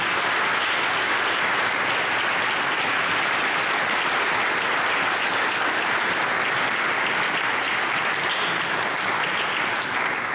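Audience applauding at the end of a talk: a dense, steady clapping that starts at full strength and begins to die down at the very end.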